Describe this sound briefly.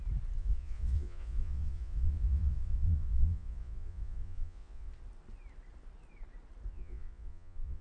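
Wind buffeting the microphone.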